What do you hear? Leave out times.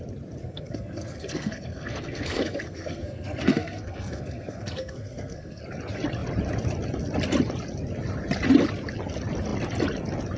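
Choppy lake water lapping and slapping against a bass boat's hull, with scattered light knocks.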